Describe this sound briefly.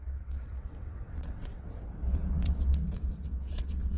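Hands working on a cut car wiring harness: scattered small clicks and rustles of wires being handled and separated.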